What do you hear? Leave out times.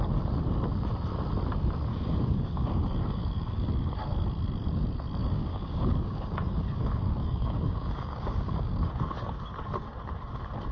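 A mountain bike rolling along a dirt singletrack: steady tyre rumble and rattling of the bike over the trail, with wind buffeting the microphone.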